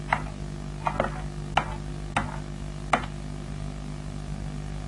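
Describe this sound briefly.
Keys of a push-button desk telephone being pressed to dial a number.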